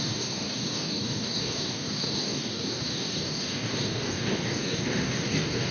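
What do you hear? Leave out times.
Steady insect chirring over a constant low outdoor background noise.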